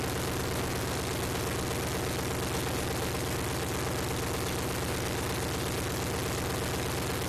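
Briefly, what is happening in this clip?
B-17 bomber's Wright R-1820 nine-cylinder radial engines running steadily at idle, loud and close up, including the uncowled, newly installed replacement engine fitted after the old one's rod bearing failed.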